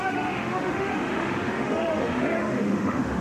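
Monster truck engines running hard in a side-by-side drag race, a loud steady rumble with many voices from the arena crowd yelling over it.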